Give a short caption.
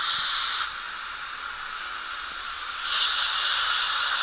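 Dental handpiece with a round bur running with water spray, a steady high hiss, as it cuts away decayed dentin from a molar.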